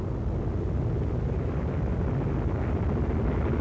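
Aircraft engines making a steady, dense rumble on an old archive film soundtrack.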